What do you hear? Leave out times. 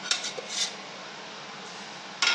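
A metal spoon scraping and clinking against a stainless-steel tray and an aluminium pot as cooked biryani is turned out and mixed.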